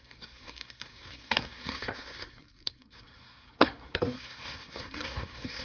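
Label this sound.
packing paper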